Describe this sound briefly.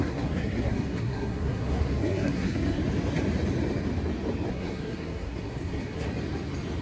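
Freight train's boxcars and tank cars rolling past close by, steel wheels clicking over the rail joints in a steady clickety-clack.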